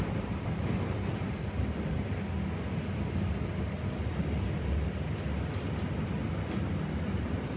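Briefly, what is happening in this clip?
Seoul Metro Line 4 subway train running at speed, heard from inside the car: a steady rumble of wheels on rail that does not change.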